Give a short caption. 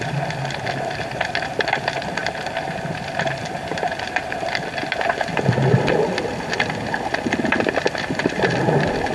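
Underwater sound through an action camera's waterproof housing: constant irregular crackling and clicking.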